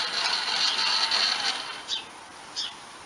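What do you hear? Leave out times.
Model Thomas the Tank Engine locomotive running along garden railway track: a light mechanical running noise.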